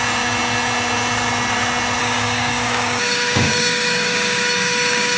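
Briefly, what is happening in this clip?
Electric heat gun blowing hot air steadily over adhesive-lined heat-shrink butt connectors, shrinking and sealing a spliced fuel injector harness.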